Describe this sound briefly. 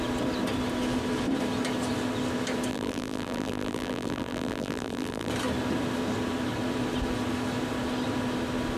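Steady hum of a small electric fan motor, the draft fan of a gravity-fed charcoal smoker running.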